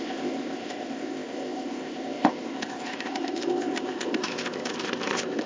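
Honeybees buzzing in a dense, steady drone around an opened hive, the pitch wavering slightly, with scattered light clicks and taps growing more frequent in the second half.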